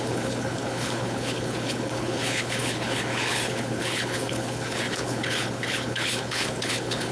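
Paintbrush stroking and dabbing decoupage medium over a hollow paper mache coconut: soft, repeated brushing rubs, over a steady low hum.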